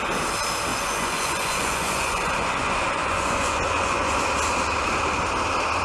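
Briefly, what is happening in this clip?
Diesel shunting locomotive running through a rail yard.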